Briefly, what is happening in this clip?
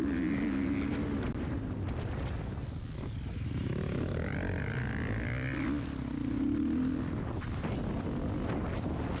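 Motocross bike engine at race pace, its pitch rising and falling again and again as it revs up and drops back through the gears, with sharp knocks and rattles over the noise.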